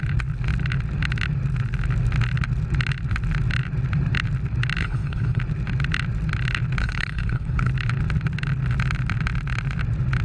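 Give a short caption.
Steady wind buffeting on the microphone of an action camera riding on a road bicycle at race speed. Under it run constant road rumble and frequent small rattles and clicks.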